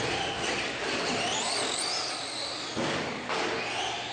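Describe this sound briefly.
Electric Traxxas Slash short-course RC trucks racing on carpet, their motor and gear whine rising and falling in pitch as they speed up and slow down. A few sharp thumps cut through it.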